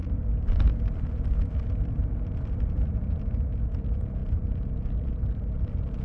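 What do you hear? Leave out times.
2023 BMW R1250RS's boxer-twin engine running under way, heard muffled from a recorder inside the rear seat bag.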